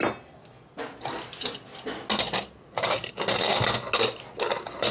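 Metal lid of a pressure cooker being fitted and closed: a sharp click about a quarter-second in, then irregular clusters of metallic clinks and clatters.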